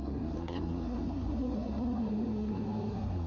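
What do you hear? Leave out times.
ATV engine running and revving up and down again and again as the quad crawls over rough ground.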